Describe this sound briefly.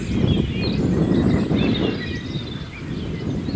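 Small birds chirping and singing in short rising and falling notes, several at once, over an uneven low rumble of wind buffeting the microphone that swells and fades.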